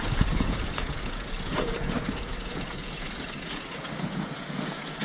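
Mountain bike rolling down a dirt trail: tyre noise, the rattle of the bike with occasional small clicks, and wind rumble on the microphone. The deep rumble fades out about three and a half seconds in.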